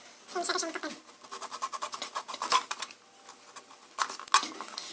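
Kitchen knife slicing a lemon on a plastic cutting board: a quick run of small clicks and scrapes as the blade meets the board, with a few more taps near the end.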